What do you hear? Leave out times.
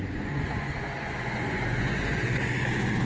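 Cars driving past and over the railroad crossing.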